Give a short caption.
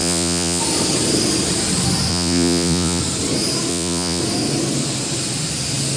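L6036 quadcopter hovering.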